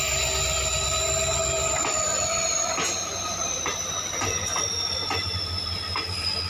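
Passenger coaches rolling slowly past, their wheels squealing against the rail in several steady high tones, the highest sliding slowly down in pitch. From about one and a half seconds in, knocks of wheels over rail joints come about one or two a second.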